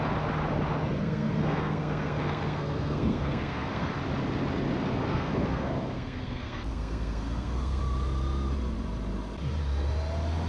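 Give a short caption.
Sport motorcycle engine running under the rider, with road and wind noise.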